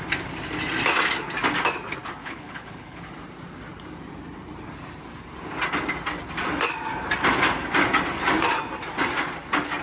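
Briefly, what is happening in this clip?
Bucyrus-Erie 22W cable tool drilling rig working.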